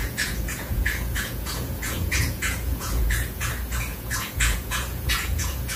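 Shih Tzu eating from a stainless steel bowl: faint, quick smacking of the mouth and tongue as it eats, about three a second.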